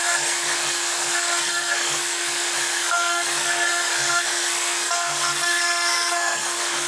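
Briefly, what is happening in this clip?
Handheld router mounted as a CNC spindle, running steadily with a constant whine while its bit carves a logo into a wooden board, with higher tones that come and go.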